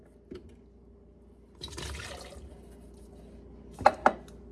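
A short splash of liquid from a freshly opened can of green beans about one and a half seconds in, then two sharp metallic clinks near the end as the can is handled.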